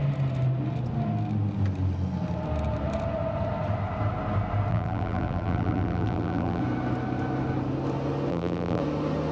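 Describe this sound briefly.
Renault Mégane RS 250's turbocharged 2.0-litre four-cylinder engine heard from inside the cabin under hard acceleration.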